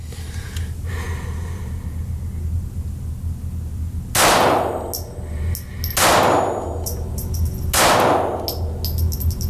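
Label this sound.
pistol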